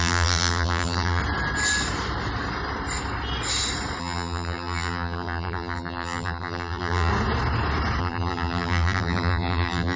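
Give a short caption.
Steady engine and road rumble of slow stop-and-go city traffic, heard from inside a car.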